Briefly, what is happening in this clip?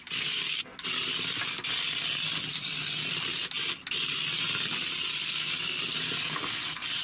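Small electric motor and gears of a remote-control toy car whirring with a hiss.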